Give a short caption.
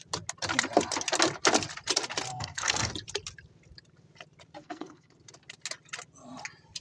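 Fishing handline and tackle being handled in a small wooden outrigger boat.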